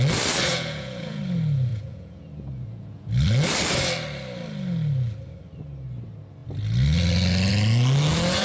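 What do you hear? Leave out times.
BMW E92 M3's V8 through an Innotech valved exhaust with the valves open.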